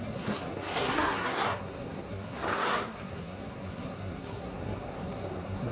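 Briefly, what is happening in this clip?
Sofa upholstery being torn apart.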